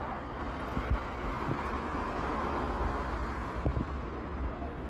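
Steady street traffic noise with a distant approaching light-rail tram. There are two short low thumps of wind on the microphone, about a second in and near four seconds.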